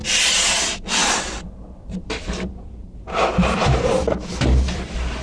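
Rubbing and wiping a small handmade figure by hand: two stretches of scratchy rubbing, one at the start and one from the middle of the clip, with a couple of light knocks near the end.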